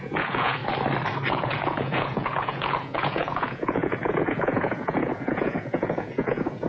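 A horse galloping: a rapid, uneven run of hoofbeats on hard ground.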